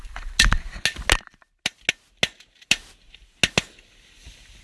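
Shotgun blasts in quick succession, about three within half a second to a second, aimed at a flock of passing geese. They are followed by several lighter sharp knocks spread over the next two seconds.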